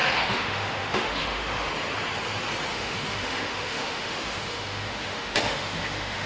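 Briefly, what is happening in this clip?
Car hood being slammed shut.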